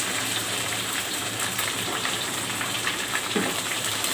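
Chopped onions sizzling in hot oil in a nonstick kadai, a steady frying hiss with faint crackles, stirred with a wooden spatula as they start to sauté.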